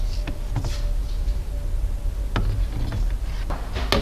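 A wooden paint stick and a metal gallon paint can being handled while paint is stirred and then poured, giving a few light knocks and taps, the sharpest pair near the end. A low steady hum runs underneath.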